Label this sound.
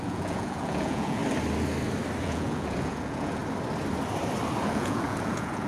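passing car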